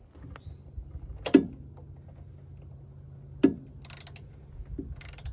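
Socket ratchet wrench clicking in two short bursts on the oil drain plug of a pressure washer's engine. Two sharp knocks come before it, over a low steady hum.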